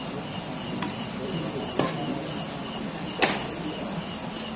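Badminton rackets hitting a shuttlecock during a rally: a few sharp hits about a second apart, the loudest about three and a half seconds in.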